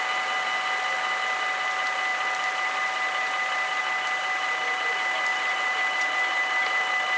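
Level crossing warning bells ringing without a break at a few fixed pitches, with a slight regular pulsing: the barriers are down and a train is approaching.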